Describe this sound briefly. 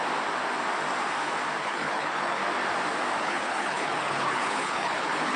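Steady road traffic noise: a continuous hiss of cars and motorbikes on a busy multi-lane road, with no single vehicle standing out.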